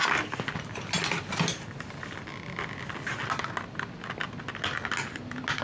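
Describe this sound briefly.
Clear plastic kit boxes handled and opened in gloved hands: light crinkling and scattered clicks of the plastic.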